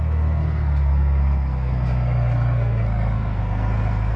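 Diesel four-wheel-drive engine working steadily at low revs as the vehicle crawls up a rocky track.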